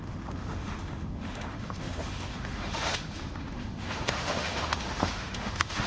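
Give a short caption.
A hooked young channel catfish thrashing and splashing at the surface as it is brought to the landing net, over a steady low rumble.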